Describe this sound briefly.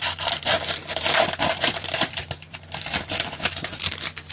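Foil wrapper of a hockey card pack torn open and crinkled by hand as the cards are slid out.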